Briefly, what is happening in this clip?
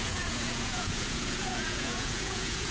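Steady background hubbub of a busy street and shop entrance.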